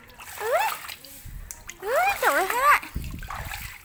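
A toddler's high-pitched wordless vocalizing, two rising-and-falling calls, with water splashing as the children play in water.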